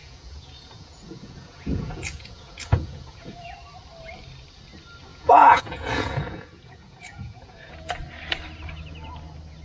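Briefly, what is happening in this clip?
Birds calling: scattered short repeated calls.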